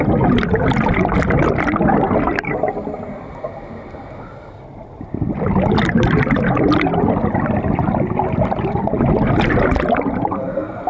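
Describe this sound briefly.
Scuba regulator exhaust bubbles gurgling past the lens as the diver breathes out underwater.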